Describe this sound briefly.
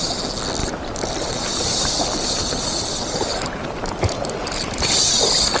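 Fly reel's click-and-pawl drag ratcheting in several high-pitched bursts with short breaks, as a hooked fish is played on the line.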